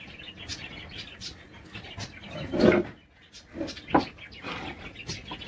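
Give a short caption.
Light clicks and knocks as cut boards are handled.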